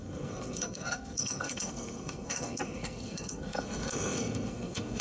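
Scattered small metallic clicks and clinks as steel crane fittings are handled with a gloved hand, with one sharp click a little after four and a half seconds in.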